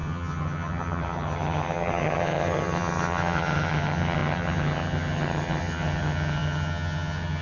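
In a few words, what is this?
engine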